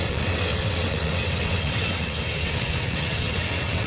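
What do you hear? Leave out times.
Diesel locomotives of a Norfolk Southern freight train running steadily as they haul a train of covered hoppers, a loud, even drone with a low hum.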